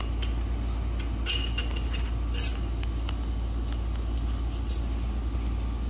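A few light metallic clicks and clinks, about one and a half seconds in, near the middle and around five seconds in, over a steady low hum: a head gasket being fitted onto the cylinder of a small quad engine during a top-end rebuild.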